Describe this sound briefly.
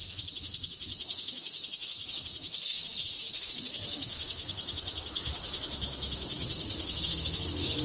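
A caged cucak cungkok leafbird singing a long, unbroken, very fast high rolling trill, its rapid notes running together without a pause.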